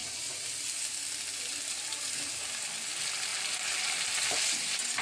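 Diced raw potatoes sizzling in hot mustard oil as they land on frying green peas in a steel kadhai. A slotted steel spoon stirs them, clinking against the pan a few times in the second half.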